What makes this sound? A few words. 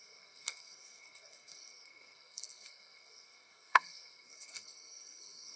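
insects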